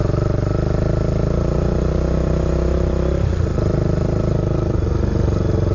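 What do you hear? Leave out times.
Honda ATC 350X three-wheeler's single-cylinder four-stroke engine running under load while being ridden, on its freshly installed reconditioned Keihin carburetor.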